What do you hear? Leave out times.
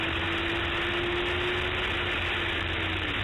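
Sport motorcycle engine at speed on a race track, heard from an onboard camera.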